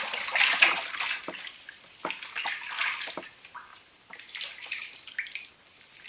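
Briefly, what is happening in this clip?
Bathwater splashing and sloshing in irregular bursts as a wet kitten is washed by hand in a shallow bathtub.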